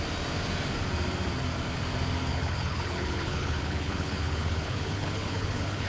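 Dennis Trident double-decker bus's diesel engine running at a steady pitch while the bus is under way, heard from inside the passenger saloon with road noise.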